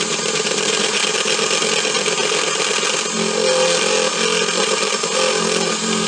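Electric hand mixer running steadily, its beaters whipping egg white and powdered sugar into glaze in a glass bowl. Its hum grows a little stronger about halfway through.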